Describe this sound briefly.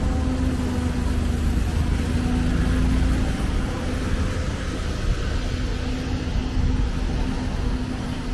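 Street ambience on a narrow town street: a steady low rumble with an on-and-off hum, typical of vehicles passing or idling nearby.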